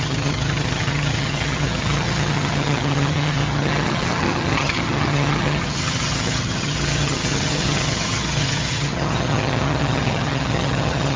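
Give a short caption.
Engine of a wooden river boat running steadily under way, with a constant hiss of water and wind over it; the engine's pitch shifts a little a few times.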